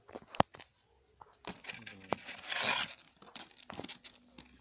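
Packaging for a new sewing machine being handled and torn open by hand: scattered clicks and knocks, with one longer rip a little past halfway.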